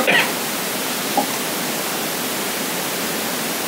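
A person coughing, two quick bursts right at the start, with a faint short sound about a second later; after that only the steady faint hiss of a quiet room.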